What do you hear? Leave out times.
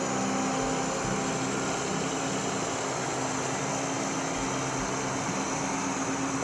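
Wilmar Eagle 8400 self-propelled sprayer's engine running steadily as the machine drives slowly past, with a thin high whine over the engine note.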